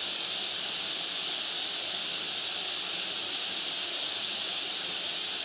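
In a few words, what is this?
kingfisher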